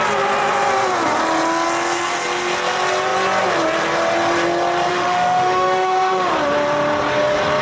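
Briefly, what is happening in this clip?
A Nissan GT-R NISMO's twin-turbo V6 and a Corvette C7's supercharged 6.2 LT1 V8 at full throttle off a drag-strip launch.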